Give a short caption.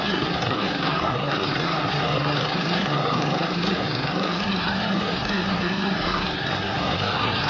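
Electric single-disc rotary floor scrubber running steadily: a constant motor hum with the brush scrubbing foamy cleaning solution into terracotta tiles.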